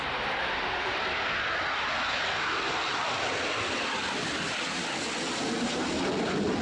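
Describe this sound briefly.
Spanish Navy EAV-8B Harrier II's Rolls-Royce Pegasus turbofan at high power as the jet lifts off and climbs away.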